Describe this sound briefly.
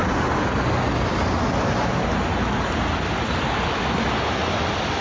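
Steady rush of ocean surf breaking on a beach, mixed with wind on the microphone.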